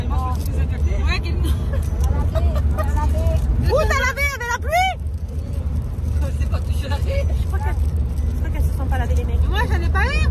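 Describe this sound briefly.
Steady low rumble of a car driving, heard from inside the cabin, with women's voices talking over it.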